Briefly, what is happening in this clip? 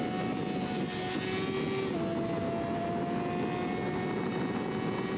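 Yamaha R6 inline-four sport-bike engine heard from onboard at highway speed over a rush of wind and road noise.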